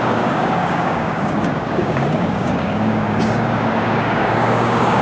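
Road traffic driving past on a busy street: a steady wash of car tyre and engine noise.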